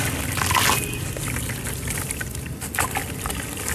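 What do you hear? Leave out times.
Hands sloshing through muddy water in a plastic tub while crumbling a soaked sand-cement chunk, wet grit trickling and splashing back into the water. Short sharp crackles and splashes come throughout.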